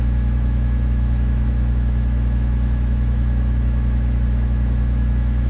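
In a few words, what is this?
hum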